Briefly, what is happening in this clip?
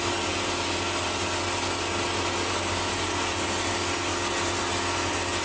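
Vapor blasting gun with a 3D-printed nozzle spraying compressed air and abrasive slurry steadily onto a part inside a blast cabinet, over a steady low hum.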